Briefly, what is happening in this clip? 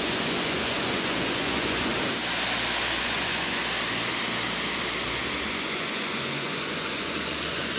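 Wapta Falls on the Kicking Horse River, a steady loud roar of falling water heard up close in its mist, with a low rumble that comes and goes.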